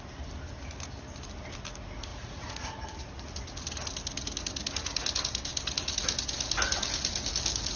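Black-headed caique handling a strip of clear plastic with its beak: a fast, even run of clicks that starts a few seconds in and grows louder.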